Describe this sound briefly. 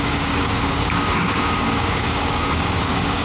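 Hyundai 330-series crawler excavator's diesel engine running steadily under load as it digs.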